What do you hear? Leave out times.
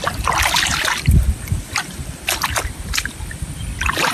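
Shallow water sloshing and splashing in irregular bursts as a barefoot person wades through a flooded field and stirs the water with his hands, over a low rumble.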